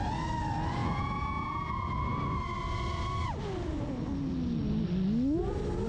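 FPV quadcopter's motors whining at a high, steady pitch, then dropping sharply a little past halfway as they slow, sliding down for about a second and a half before rising again as they speed back up.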